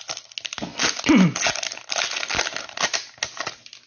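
Baseball card pack wrapper being torn open and crinkled by hand: a dense run of crackles and rips, with a brief falling tone about a second in.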